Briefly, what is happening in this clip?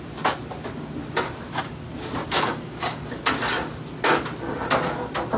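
Rummaging through stored gear: irregular clunks, knocks and scraping rustles as things are shifted and pulled out.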